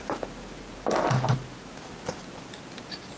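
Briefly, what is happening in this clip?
Light clicks and knocks of a fountain pen and its presentation box being handled on a desk, the pen set down on a paper pad and picked up again.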